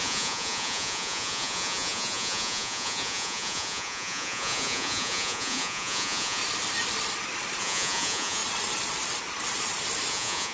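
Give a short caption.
Electric angle grinder with a flap disc grinding the joints of curved square steel tubing: a steady, high-pitched whine and hiss with brief dips as the disc bites and lifts.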